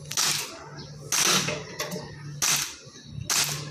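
Airsoft pistol being fired at targets, four sharp cracks at roughly one-second intervals, each with a short fading tail.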